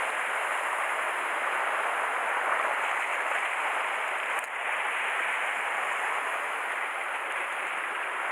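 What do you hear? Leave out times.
Steady rush of sea water surging and foaming against the shore rocks.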